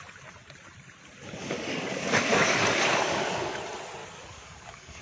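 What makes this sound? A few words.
waves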